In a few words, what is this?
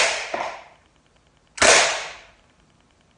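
pellet pistol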